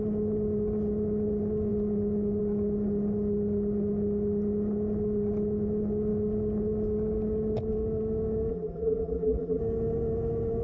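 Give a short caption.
Truck driving along a street at a steady pace: a continuous engine drone with a strong hum that drifts slowly in pitch, over road rumble.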